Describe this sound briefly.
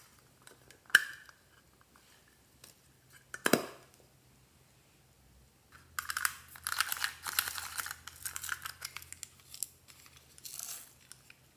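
Small plastic toy cases handled and snapped open: a few sharp clicks, and several stretches of rattling and crinkling as their small plastic beads and decorations are shaken out.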